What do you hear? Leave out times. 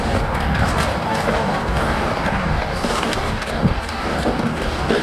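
Specialized Rockhopper mountain bike riding over a dirt trail: tyres rolling and the bike rattling over bumps, with a steady wind rumble on the microphone.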